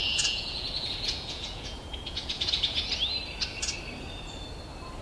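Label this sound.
songbird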